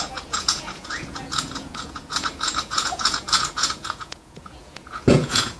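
A metal key turning a screw inside a homemade metal padlock: a run of small metallic clicks, a few a second, with a brief lull, then one louder knock a little after five seconds in.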